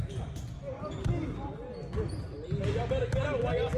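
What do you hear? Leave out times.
Basketballs bouncing on a hardwood gym floor in irregular thuds during play, with players' indistinct shouts and chatter echoing around the large gym.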